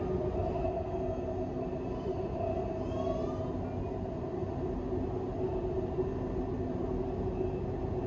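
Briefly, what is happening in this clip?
Dubai Metro train running between stations, heard from inside the carriage: a steady rumble of wheels on track with a steady multi-tone hum from the drive.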